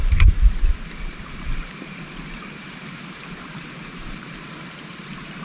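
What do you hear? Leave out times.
Light rain falling on a river surface, a steady soft hiss.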